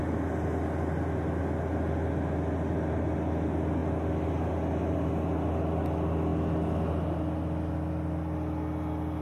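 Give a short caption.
Link-Belt mobile crane's engine running steadily while hoisting a suspended load.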